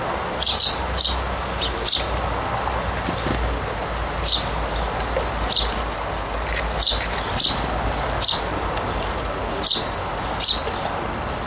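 Small garden songbirds calling: about a dozen short, sharp chirps, spaced irregularly, some in quick pairs.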